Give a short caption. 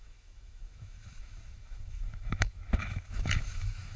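Wind rumbling on an action camera's microphone while a rider descends through snow.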